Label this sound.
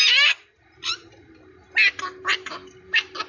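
parrot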